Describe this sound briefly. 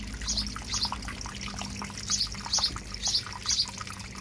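Water from a small fountain pump splashing and trickling steadily into a turtle tank.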